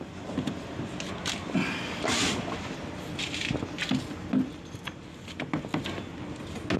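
Hands pressing and patting a freshly glued rubber floor mat onto a scooter's plastic floorboard: scattered taps and knocks with short rubbing sounds, the loudest scuff about two seconds in.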